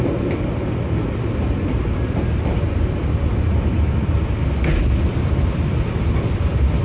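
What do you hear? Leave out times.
Keihan 600 series train running, heard from inside the car: a steady low rumble of wheels and motors, with a few sharp single knocks from the track.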